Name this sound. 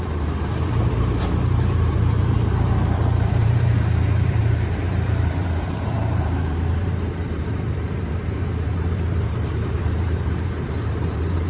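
miniature train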